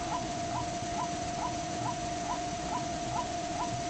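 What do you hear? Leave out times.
White-breasted waterhen (kareo) giving its monotonous call.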